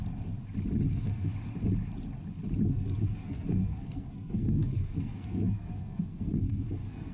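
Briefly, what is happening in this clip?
Low, muffled rushing of water along the hull of a moving quad sculling shell, mixed with wind buffeting the microphone.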